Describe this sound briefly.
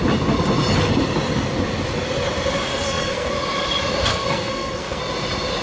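Container freight wagons rolling past close by, their wheels clattering rapidly over the rails with a steady tone ringing above the clatter.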